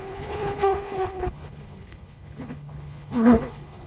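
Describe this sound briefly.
A flying insect buzzing close by with a steady, slightly wavering drone that comes and goes.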